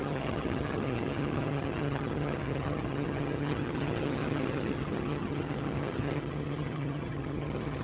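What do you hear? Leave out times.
Motor vehicle engine running steadily at low road speed, with a low, even hum and a rumble of road and tyre noise.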